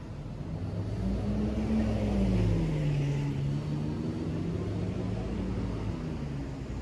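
A motor vehicle passing close by on the street: its engine note rises as it approaches, is loudest about two and a half seconds in, then drops in pitch as it goes past, leaving steady traffic noise.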